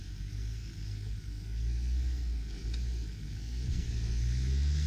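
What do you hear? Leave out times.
Land Rover Discovery engine working up a rock climb, revving up and down under load.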